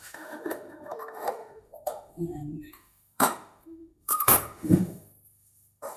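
Cream being scraped out of a tin with a utensil, which clinks against the tin and a bowl. There are several sharp clinks in the second half.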